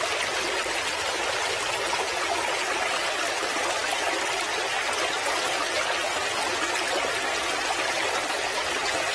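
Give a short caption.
Steady, faint, even hiss with no events or changes.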